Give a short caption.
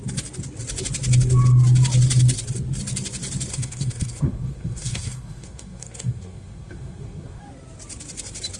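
Red onion being grated on a stainless-steel grater: faint rasping scrapes in short runs, stroke after stroke.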